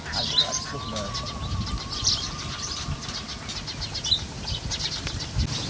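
Outdoor ambience: small birds give short high chirps every second or two over a low rumble, with a faint, thin wavering whine.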